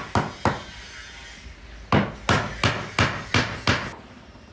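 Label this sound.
mallet and chisel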